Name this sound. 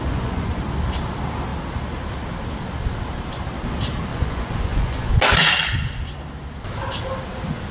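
air rifle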